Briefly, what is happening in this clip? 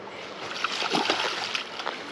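Spinning reel being cranked to reel in a hooked smallmouth bass, with water splashing at the surface as the fish is brought in; a few sharp splashes stand out.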